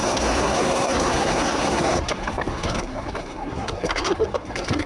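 Handheld butane torch hissing steadily as its flame sears a stir-fry in the pan, cutting off about two seconds in. Then metal tongs click and scrape as the food is slid from the frying pan onto a dish.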